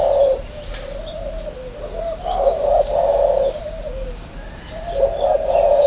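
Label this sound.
dove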